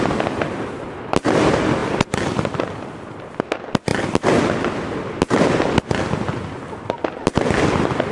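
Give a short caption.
JGWB Aramis firework battery firing shot after shot.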